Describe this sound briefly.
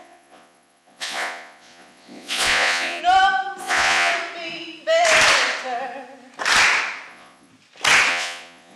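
A woman singing unaccompanied.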